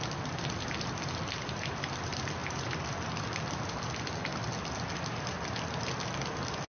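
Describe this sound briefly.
Steady rain sound: an even patter and hiss with scattered sharp crackles, played as a web page's looping background ambience.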